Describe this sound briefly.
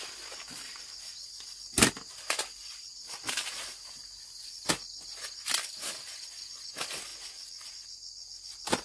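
A steady high insect drone, with scattered rustles and sharp snaps or knocks of handling and footsteps, a few of them much louder than the rest.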